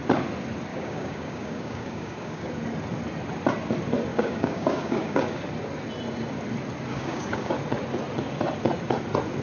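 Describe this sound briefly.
Fireworks going off.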